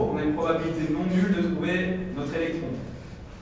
Quartier du Biéreau, Ottignies-Louvain-la-Neuve, Belgique - A course of physical science
A course of physical science. It looks like complicate and nobody's joking.
Ottignies-Louvain-la-Neuve, Belgium, 11 March 2016